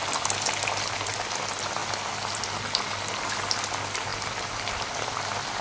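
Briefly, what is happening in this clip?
Aloo-sabudana tikkis deep-frying in very hot peanut oil: a steady bubbling sizzle with constant fine crackling.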